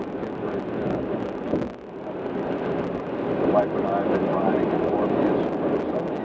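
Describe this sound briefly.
Steady road and tyre noise heard from inside a car cruising at freeway speed.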